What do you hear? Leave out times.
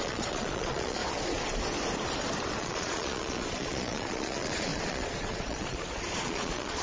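Small sea waves washing against a concrete jetty.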